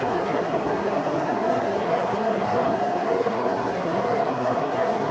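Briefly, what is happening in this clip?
Horizontal boring mill running with an axis under slow power feed: a steady machine hum with a whine held on one pitch.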